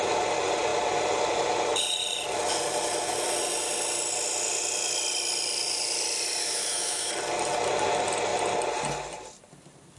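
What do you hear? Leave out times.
Turning tool cutting a spinning wooden blank on a homemade wood lathe.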